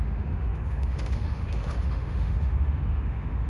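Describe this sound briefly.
Outdoor ambience: a steady low rumble with faint, scattered chirps of small birds.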